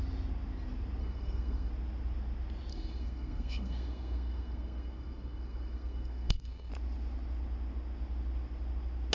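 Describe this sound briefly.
Small cutters trimming the metal blades of a blade fuse.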